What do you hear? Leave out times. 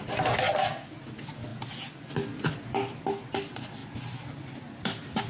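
Hands handling small hard-plastic doll accessories, a pink toy hand mirror among them.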